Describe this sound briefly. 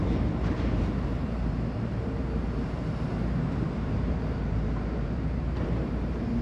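Caterpillar 340F long reach excavator's diesel engine and hydraulics running steadily while it works, with a faint whine that comes and goes.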